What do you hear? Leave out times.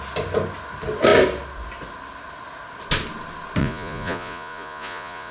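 A handful of sharp knocks and clunks as things are moved around in a kitchen.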